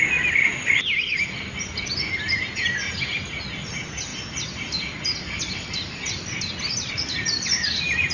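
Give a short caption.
Tropical forest ambience.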